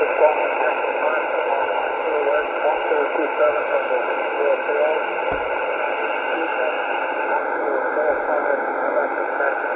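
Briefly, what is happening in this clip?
Shortwave single-sideband voice reception on an HF aeronautical channel: a distant voice heard through steady static, too weak to make out.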